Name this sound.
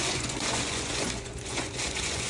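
plastic bag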